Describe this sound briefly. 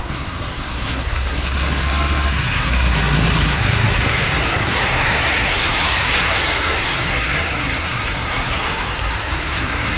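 City road traffic on wet streets: a steady low rumble of engines and tyre hiss.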